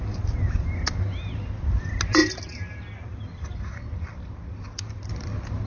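A paring knife cutting into crisp red peppers with a few faint snaps. About two seconds in, a piece of pepper lands in an enamel basin with one sharp, ringing clank. Birds chirp faintly over a steady low rumble.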